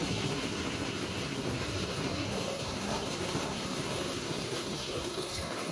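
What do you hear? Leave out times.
Engine-driven shallow-well drilling rig running, its engine turning the drill through a belt and pulley: a loud, steady mechanical clatter with a fast low pulse.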